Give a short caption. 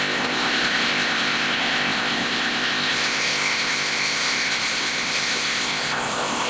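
Steady mechanical running noise of a Pantsir-S1 air-defence vehicle, its power unit and turret drives humming.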